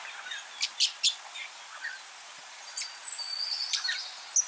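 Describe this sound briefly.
Budgerigars chirping and chattering: short, irregular bursts of high twittering calls, with brief pauses between them.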